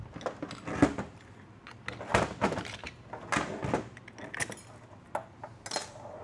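Irregular metallic clicks, taps and clatter as a 48RE transmission valve body is taken apart with a screwdriver on a metal workbench, its parts and wiring being handled.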